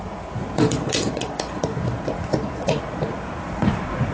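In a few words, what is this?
Lego bricks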